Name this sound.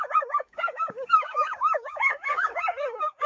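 dog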